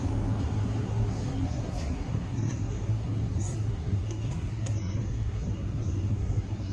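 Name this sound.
animal call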